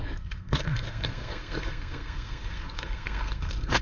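Cardboard shipping box being torn open along its tear strip: a sharp snap just under a second in, then steady tearing and crackling of cardboard.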